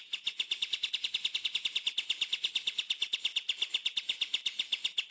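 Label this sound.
crested jay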